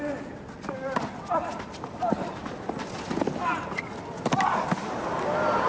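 Tennis ball being struck and bouncing in a rally: a series of sharp knocks at irregular intervals, mixed with short voice sounds. Crowd applause begins to build near the end.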